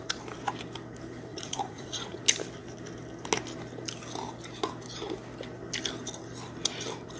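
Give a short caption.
Close-up mouth sounds of a person biting into and crunching a hard, brittle piece held to the lips.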